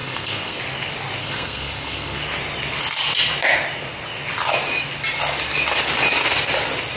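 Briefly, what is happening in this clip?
Occasional light clinks and taps of plates and spoons during a meal, a handful of short sharp ones scattered through, over a steady low hum and a faint steady high tone.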